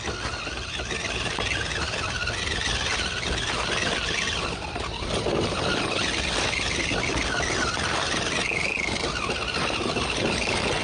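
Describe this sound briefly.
Scale RC rock crawler's Castle Creations Copperhead brushless motor and drivetrain whining steadily, the pitch wavering with throttle as it crawls, with rocks crunching and scraping under the tyres.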